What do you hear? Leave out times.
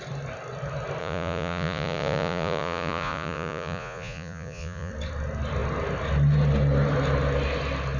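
A motor vehicle engine heard passing.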